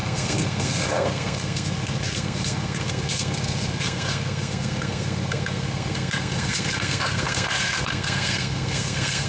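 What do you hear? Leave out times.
Origami paper being folded and creased by hand.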